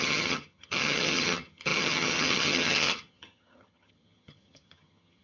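Electric mini food chopper with a glass bowl grinding frozen lemon and orange pieces into a purée, run in three short pulses of about a second each. It stops about two and a half seconds in, followed by a few faint clicks.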